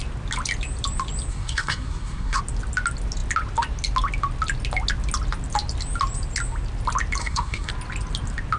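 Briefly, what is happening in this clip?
Water dripping and splashing into the basin of a Shinto shrine's temizuya purification fountain: many quick, irregular drips.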